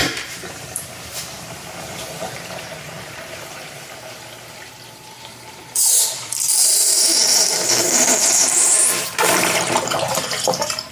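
Bathroom sink draining through its pop-up drain after the tap is shut off: a steady trickling rush. About five and a half seconds in it turns into a loud hissing gurgle as the basin empties and the drain draws air, then choppier gurgles near the end. The drain runs freely.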